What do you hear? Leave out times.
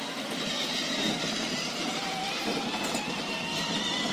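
A 12 V electric kids' ride-on BMW X5 toy car and a plastic ride-on toy motorbike rolling over paving slabs: hard plastic wheels rattling, with a steady high whine from the car's electric motor and gearbox.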